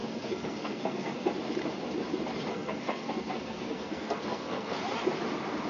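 Passenger train running on the rails, heard from inside a KTM intercity sleeper carriage: a steady rolling noise with light, scattered clicks from the wheels on the track.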